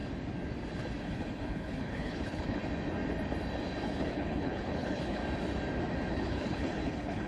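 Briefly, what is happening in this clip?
Freight cars of a manifest train rolling past, their steel wheels running over the rails in a steady loud rumble, with faint high steady tones running through it.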